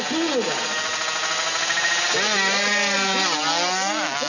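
Two-stroke Yamaha F1ZR drag bike, bored to 116 cc, launching from the line about halfway in and accelerating hard with a rising, buzzing exhaust; the pitch drops and climbs again at a gear change near the end.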